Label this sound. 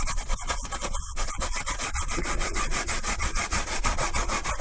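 toothbrush scrubbing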